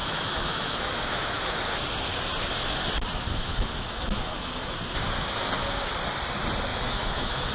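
Steady rush of falling water from a mini-golf course's artificial waterfall, with a few brief louder bumps about three and four seconds in.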